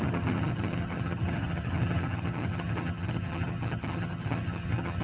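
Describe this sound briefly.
DJI F450 Flame Wheel quadcopter's four brushless motors and propellers buzzing steadily while hovering, heard up close from on board. The buzz is loud and even, with a layered hum.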